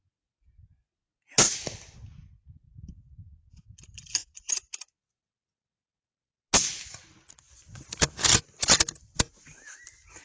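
Hunting rifle shots at a coyote: one sharp crack about one and a half seconds in, a second about six and a half seconds in, then a quick string of several sharp cracks.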